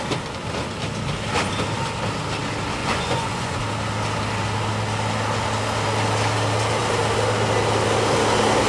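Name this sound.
tractor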